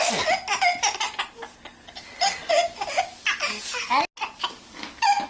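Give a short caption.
A baby laughing in repeated short bursts of belly laughter, joined by a young boy laughing. It opens with a breathy blow on a plastic toy train whistle.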